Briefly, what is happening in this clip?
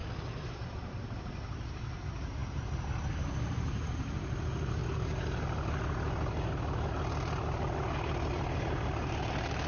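BR Class 37 diesel locomotive (English Electric 12-cylinder engine) passing at the head of a passenger train. Its engine drone builds as it approaches.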